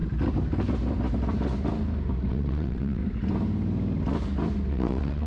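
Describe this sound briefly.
ATV engine running loud.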